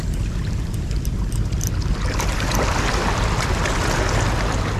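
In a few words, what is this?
wind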